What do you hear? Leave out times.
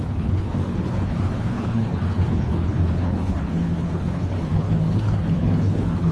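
Heavy rain pouring down onto a flooded street, a dense steady hiss.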